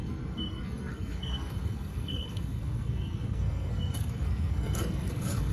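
Steady low rumble of street traffic and engines, growing slightly louder toward the end, with a faint short high beep recurring about once a second.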